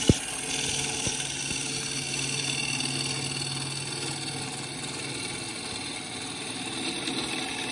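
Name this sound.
wood lathe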